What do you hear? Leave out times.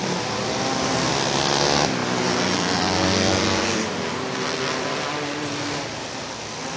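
Several winged outlaw karts racing on a dirt oval, their engines rising and falling in pitch as they rev on and off through the turns.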